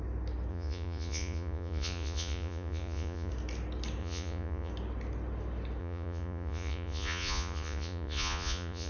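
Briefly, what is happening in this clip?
Macaque grooming a baby macaque: many small irregular clicks and crackles from fingers and mouth picking through fur and a knitted sweater.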